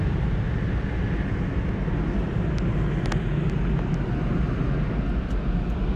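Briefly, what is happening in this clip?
Automatic tunnel car wash heard from inside the car.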